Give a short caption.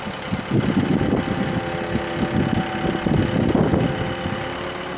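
Hitachi EX75US-5 compact excavator's diesel engine running while the boom, arm and bucket are worked, with a steady whine and irregular surges in loudness.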